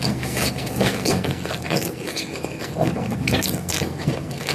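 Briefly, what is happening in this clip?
A person biting and chewing crunchy food.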